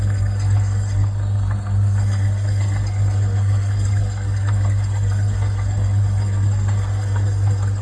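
Metal lathe running with an irregular pump casting spinning in the chuck: a steady motor hum with light, rapid ticking as the tool bit works the end of the casting's spigot.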